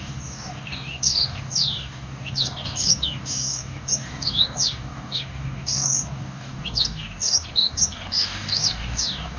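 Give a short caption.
Blackthroat (black-throated canary) singing a fast, unbroken stream of high chirps and trills, with a faint steady hum underneath.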